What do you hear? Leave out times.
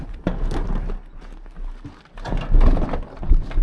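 Mountain bike rolling over rough sandy gravel: uneven tyre crunch and the bike rattling, with wind rumbling on the microphone.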